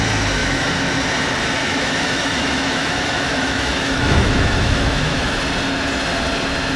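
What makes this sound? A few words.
car engine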